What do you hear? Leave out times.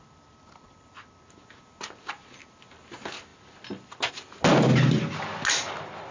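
AR-15 with a DSArms ZM4 5.56 upper firing handloads.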